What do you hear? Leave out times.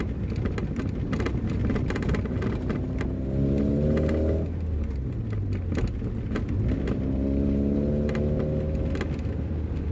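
Motor vehicle engine under way over a steady low rumble. Its pitch climbs as it accelerates and drops back at each gear change, several times over, with scattered short rattles and knocks.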